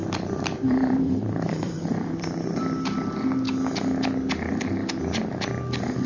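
A kitten purring steadily while it suckles on a cotton t-shirt, with soft wet sucking clicks from its mouth several times a second.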